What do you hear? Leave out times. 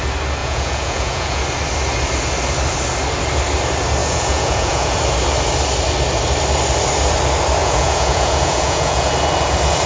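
Boeing 727's three rear-mounted Pratt & Whitney JT8D turbofans running at taxi power: a steady jet whine with a high whistling tone.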